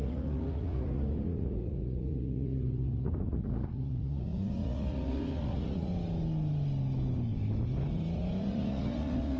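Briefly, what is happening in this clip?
Off-road vehicle engine driving over sand dunes.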